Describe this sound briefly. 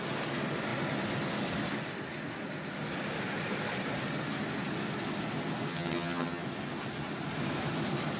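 Palm kernel oil mill machinery running.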